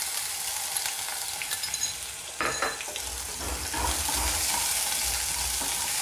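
Chopped garlic and ginger sizzling steadily in hot oil in a nonstick frying pan, with a louder burst of crackle about two and a half seconds in.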